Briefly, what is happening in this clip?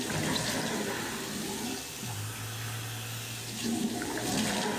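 A tap running into a sink while a face is washed, with two louder spells of splashing.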